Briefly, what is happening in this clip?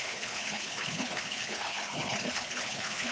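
Water running steadily into a bathtub, a constant flow with no break.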